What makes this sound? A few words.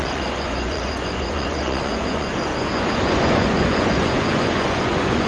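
rail vehicle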